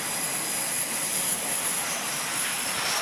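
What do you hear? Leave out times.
F/A-18 fighter jet engines running on a carrier flight deck: a continuous loud roar with a high steady whine.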